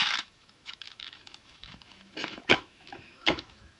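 Packaging being handled: a few short rustles and scrapes of cardboard and plastic packaging, one at the start, another about two and a half seconds in and one more a second later.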